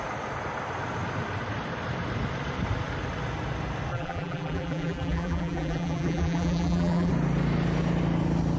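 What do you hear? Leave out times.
Kenworth semi tractor's diesel engine running at low speed as it backs a flatbed trailer toward a loading dock.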